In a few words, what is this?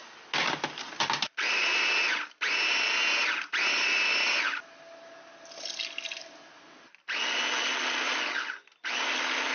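blender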